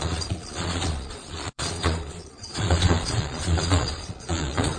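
Wire pet exercise pen rattling and knocking repeatedly as a husky jumps up and leans its weight against the metal panels, with dull thumps underneath.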